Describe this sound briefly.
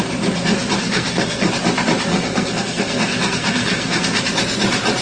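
A slim metal tool scraping the coating off a scratch-off card: a faint, continuous run of fine, quick scratching strokes.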